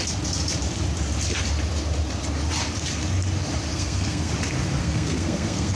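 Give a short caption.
Parked police car's engine idling steadily, heard up close, with a few scattered faint clicks over it.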